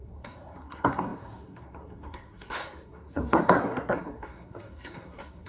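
A spoon stirring coffee in a glass mug, knocking and scraping against the glass in irregular clinks, the loudest cluster about three seconds in.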